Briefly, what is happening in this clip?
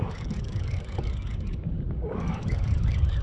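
Wind buffeting the microphone with a steady low rumble, and water slapping against a kayak hull in a light chop.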